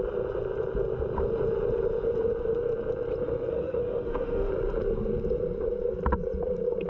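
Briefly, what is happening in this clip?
Muffled underwater sound: a steady drone of a boat motor carried through the water.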